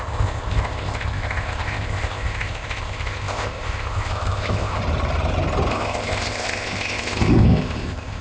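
Farm tractor diesel engines running with a steady low rumble, briefly louder as one revs about seven seconds in.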